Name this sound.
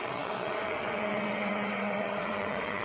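construction machine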